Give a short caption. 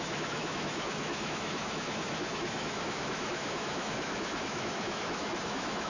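Loud, steady rush of wind and road noise from a moving Volkswagen split-screen van, picked up through an open window, with a steady low engine drone underneath.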